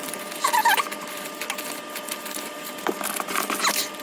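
Paper banknotes rustling and flicking as a stack of bills is handled and sorted by hand, with scattered light crinkles and taps.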